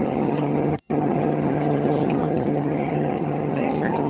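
Steady roar of jet engine and airflow noise heard inside the cabin of an Airbus A320-family airliner in flight, with a faint steady hum running through it. The sound drops out briefly about a second in.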